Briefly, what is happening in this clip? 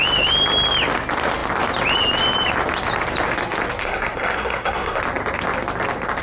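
A crowd clapping and cheering, with a few short high-pitched cheers rising and falling over steady applause.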